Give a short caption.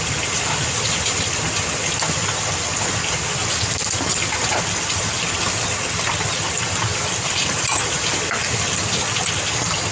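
Kitchen knife cutting green lamtoro (pete cina) pods against a small wooden board, heard as irregular sharp clicks.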